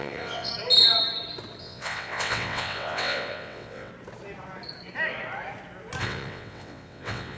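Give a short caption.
A basketball being dribbled and bounced on a hardwood gym floor, heard as scattered short thuds, under indistinct shouting from players, coaches and spectators.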